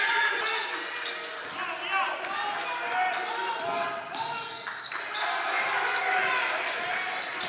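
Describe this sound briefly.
Basketball being dribbled on a hardwood gym floor during live play, with voices of players and spectators echoing in the hall.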